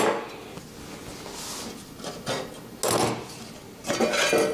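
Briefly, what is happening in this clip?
Irregular metal clicks, clinks and scrapes of a screwdriver and needle-nose pliers working on the steel mixer chassis. The pliers hold a broken-loose nut behind the tab while an oversized screw is backed out. Several sharper metallic knocks stand out along the way.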